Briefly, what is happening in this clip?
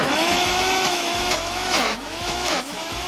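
Vitamix blender motor running on thick frozen fruit as the tamper pushes it down.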